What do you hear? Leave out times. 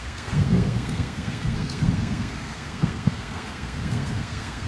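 Steady rain with low thunder rumbling over it several times.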